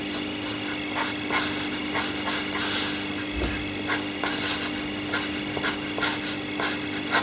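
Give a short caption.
Faber-Castell Pitt pastel pencil scratching over pastel paper sealed with fixative, in many short, quick strokes as light fur hairs are drawn in.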